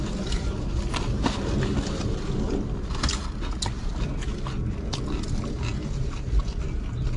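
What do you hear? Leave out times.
Close-up chewing and biting of sandwiches, with scattered crinkles and crackles of aluminium foil wrappers being handled, over a steady low rumble inside a car.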